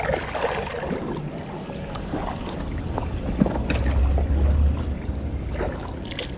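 Water splashing and lapping around an inflatable paddle board as riders shift on it and dangle their feet in the water, with scattered knocks of handling on the board and a deep rumble about four seconds in.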